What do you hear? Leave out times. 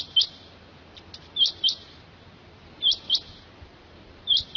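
Pekhawri batair quail calling.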